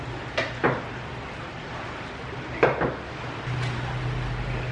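Plastic bowls and kitchenware knocking and clattering a few times as they are handled. A steady low hum sets in near the end.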